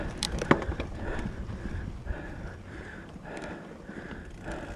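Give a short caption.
Commencal mountain bike ridden down an enduro trail, heard from a frame- or helmet-mounted camera.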